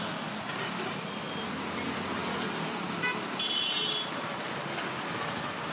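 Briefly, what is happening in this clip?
Steady road traffic noise from passing vehicles.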